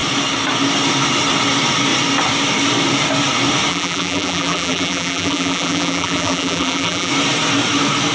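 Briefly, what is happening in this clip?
Belt-driven band sawmill running and cutting a jackfruit log.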